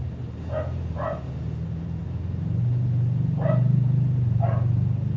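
A dog barking, four short barks, over a steady low hum.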